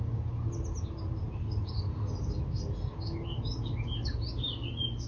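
A songbird singing a quick run of short, high, varied notes, starting about half a second in and lasting about four seconds.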